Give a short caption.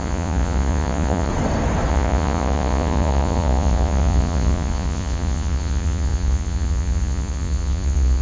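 Crickets chirring steadily over a low outdoor rumble.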